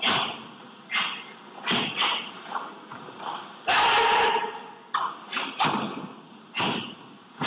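A karateka performing a kata on a wooden dojo floor: about a dozen short sharp bursts from his strikes, steps and stamps, at an uneven pace. About three and a half seconds in comes a loud kiai shout, held for under a second.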